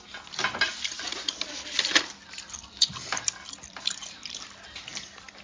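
Cooked clam shells clicking and rattling against each other and the steel bowl as clams are picked out by hand and eaten, in short irregular clicks with wet, messy eating sounds.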